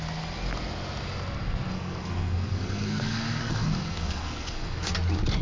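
School bus engine running close by, a steady low hum. Near the end there is a loud knock with a brief rustle.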